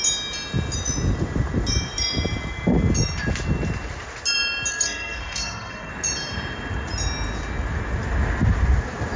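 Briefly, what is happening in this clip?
Gusts of wind buffeting the microphone, with light metallic clinks and chime-like rings scattered through.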